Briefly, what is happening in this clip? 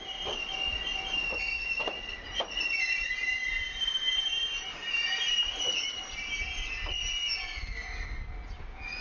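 Ichibata Electric Railway electric train running through the station: wheels clicking over rail joints and points against a low rumble.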